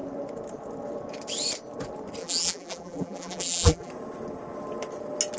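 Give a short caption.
Cordless drill with a socket running the stator-cover bolts into a motorcycle engine case in four short bursts, its motor winding up in pitch on each.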